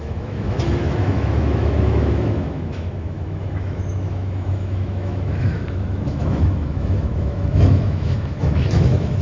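Peterbilt 520 McNeilus ZR side-loader garbage truck's engine running with a steady low rumble, with a short hiss near the end.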